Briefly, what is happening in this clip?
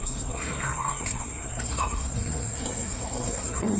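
A person eating by hand with close mouth sounds, chewing and lip smacks, and a few sharp knocks of dishes on the table, over a steady high-pitched whine.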